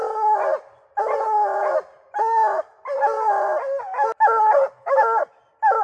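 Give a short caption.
Two hounds barking treed at the base of a tree with a black bear up it, the tree bark that tells the hunter the bear is treed.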